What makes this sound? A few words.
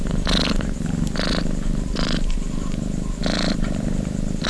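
cat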